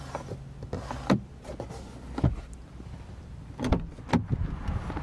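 A series of sharp plastic clicks and snaps from the car's interior trim, first at the sun visor's mirror cover, then a clack near the end as the inside door handle is pulled and the door latch releases. After that, outside noise swells as the door swings open.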